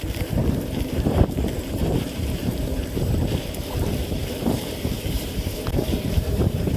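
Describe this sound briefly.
Wind buffeting the microphone of a camera on a moving mountain bike, mixed with the tyres and bike rattling over a rough dirt track.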